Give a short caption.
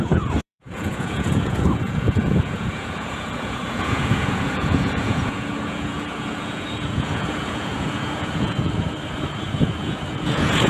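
Road traffic noise and wind buffeting the microphone while moving along a city street.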